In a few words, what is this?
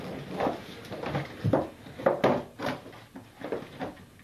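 bike parts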